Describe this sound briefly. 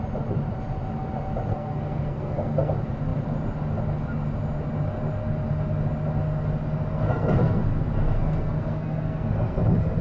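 Kintetsu 9820 series electric train heard from inside the car while running between stations: a steady rumble of wheels on rail under a held tone that shifts pitch a couple of times.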